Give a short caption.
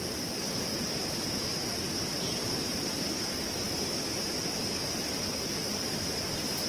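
River water flowing steadily, heard as an even rushing, under a continuous high-pitched insect drone.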